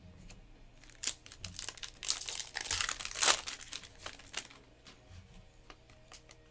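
A Panini Mosaic basketball card pack's wrapper being torn open and crinkled, loudest about one to four seconds in, with lighter clicks and rustles either side.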